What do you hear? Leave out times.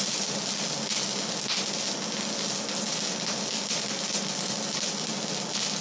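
Hot pan on a hob sizzling and crackling.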